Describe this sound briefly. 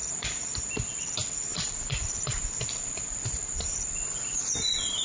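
A steady high-pitched drone of insects.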